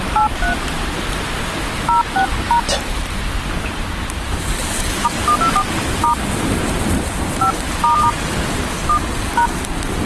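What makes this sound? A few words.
phone keypad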